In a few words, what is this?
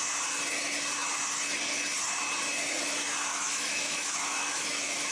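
hair dryer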